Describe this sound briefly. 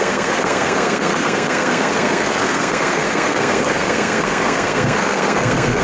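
Heavy rain falling steadily on foliage, roofs and a road, a dense even hiss.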